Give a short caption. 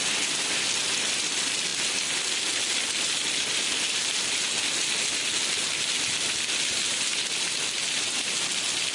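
Steady rain falling on a wet cobblestone street and pavement: an even, unbroken hiss.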